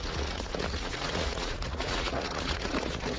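Clear plastic wrapping of a pack of paper towels crinkling and rustling continuously as the pack is squeezed and pushed into a plastic tissue box.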